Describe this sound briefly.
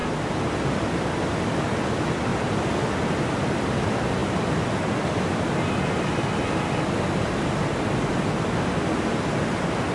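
Tinau River in flood: the steady, dense rush of fast, turbulent floodwater.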